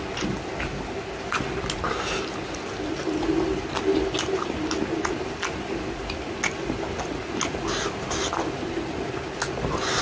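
A person chewing a mouthful of rice and curry, with scattered sharp, wet mouth clicks and smacks.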